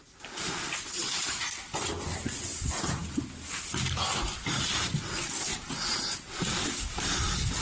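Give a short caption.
A person's footsteps and hard breathing while walking up a long, sloping tunnel, with irregular short steps and scuffs throughout.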